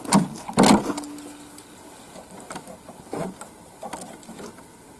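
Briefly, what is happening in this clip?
Sharp metallic clicks and short rattles of a 12-gauge shotgun being handled and its action worked, scattered with quiet gaps between them.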